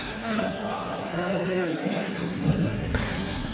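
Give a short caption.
Badminton rackets striking a shuttlecock in a doubles rally.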